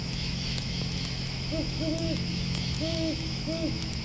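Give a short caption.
An owl hooting in short groups of three or four arched hoots, recurring several times, over the steady high chirping of grasshoppers and the scattered pops of a crackling campfire. A low, steady hum sits underneath.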